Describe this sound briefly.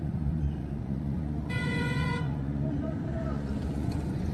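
Busy street traffic: motorcycles and motor rickshaws running past in a steady rumble, with short horn toots a few times, the loudest late on.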